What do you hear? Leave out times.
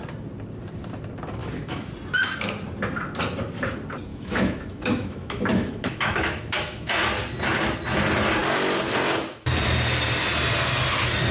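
A hand ratchet and tools clicking and knocking on metal while roll-bar mounting bolts are tightened, the clicks coming in quick runs.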